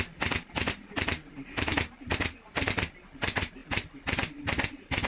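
Pneumatic upholstery staple gun firing staples one after another, about two or three short, faint snaps a second, as it drives staples through lining fabric.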